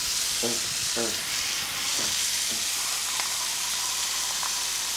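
Thin ground-beef burger patty frying in a hot cast-iron skillet, a steady even sizzle that starts up abruptly just after the start.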